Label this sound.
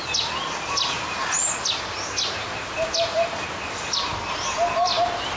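hoopoe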